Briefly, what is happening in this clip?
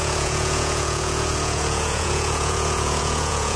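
Small garden tractor engines running steadily as the tractors are driven through mud.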